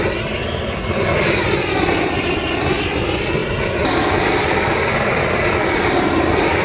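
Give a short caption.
A small round file stroking quickly back and forth in the serration notches of a stainless steel knife blade, in three or four runs with short pauses, the blade giving a steady ringing tone under the strokes.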